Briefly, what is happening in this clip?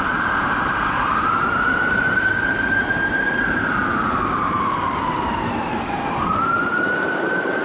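Ambulance siren on emergency response. It starts as a slow wail rising and falling.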